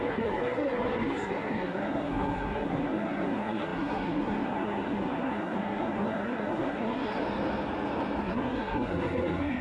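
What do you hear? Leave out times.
Tram running along street track, heard from inside the cab.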